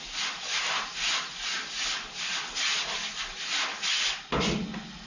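Fingers rubbing a round vinyl sticker down onto a car's painted fender in quick repeated strokes, about two or three a second, smoothing it onto the panel. One louder bump about four and a half seconds in.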